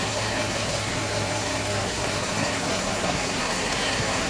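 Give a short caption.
A vehicle engine running steadily under load as it pulls on a strap to tension a Fischer FBN II 8/30 anchor bolt set in rock.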